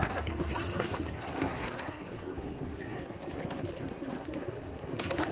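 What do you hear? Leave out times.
Shallow creek water splashing and sloshing in irregular bursts as someone wades through it in waders and sweeps a dip net through the water, over a steady low rumble.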